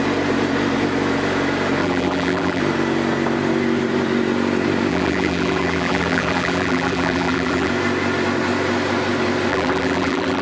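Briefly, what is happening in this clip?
2011 Suzuki GSX-R750 inline-four with a Two Brothers Racing exhaust.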